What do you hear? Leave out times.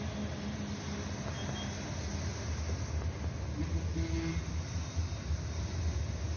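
Road traffic passing close by: motorbike and bus engines over a steady low rumble.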